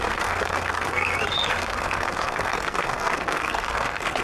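Crowd applauding, a dense even clatter of clapping, with a short high call rising and falling about a second in.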